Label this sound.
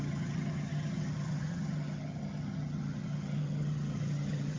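lawn tractor engine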